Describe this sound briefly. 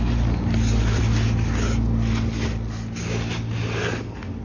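Crumpled packing paper rustling and crackling as a hand digs through it in a cardboard box.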